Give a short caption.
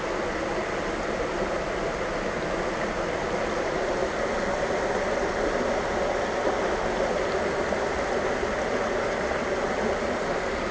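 Shallow stream water running steadily as a continuous, even rush of noise.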